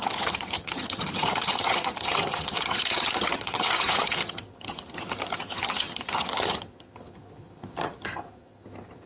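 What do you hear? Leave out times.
Small clear plastic bag of spare silicone ear tips crinkling as hands handle and open it.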